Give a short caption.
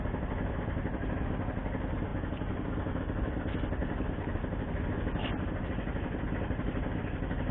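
Steady drone of an idling engine, with a few faint clicks.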